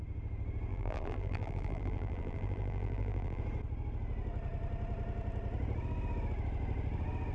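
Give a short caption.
Suzuki motorcycle engine running while riding slowly over a rough dirt track.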